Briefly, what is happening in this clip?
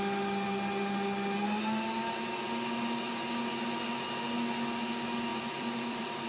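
Countertop electric blender running at medium speed, whipping pisco, lime juice, gum syrup and egg white into a froth.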